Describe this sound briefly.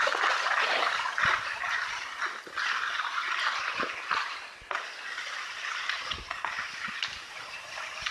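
Skis sliding and scraping over packed snow, a steady hiss with a few sharp clicks.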